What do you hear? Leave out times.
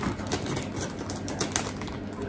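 Small scissors snipping open a plastic food package, the plastic crinkling and rustling in a run of irregular sharp clicks.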